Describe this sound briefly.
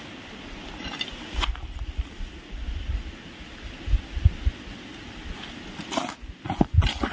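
Footsteps and rustling through dry weeds and brush.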